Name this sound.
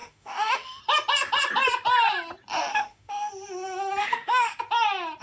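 baby laughter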